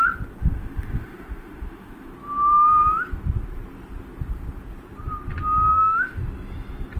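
A person whistling three long notes a couple of seconds apart. Each note is held on one pitch, then slides up at the end.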